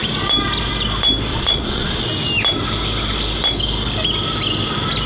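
Hammer striking a chisel against a stone tablet, five sharp clinking taps spread irregularly over about three seconds, each with a brief bright ring.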